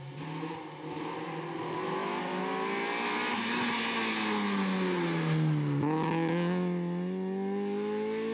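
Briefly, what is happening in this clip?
Opel Kadett GSi rally car's four-cylinder engine at full throttle, its pitch climbing and dropping again and again through gear changes and lifts.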